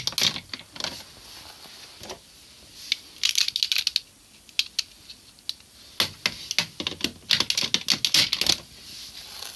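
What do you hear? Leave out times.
Hard plastic parts of a DX Zyuohger combining robot toy being handled and snapped together: irregular bursts of clicks and clacks.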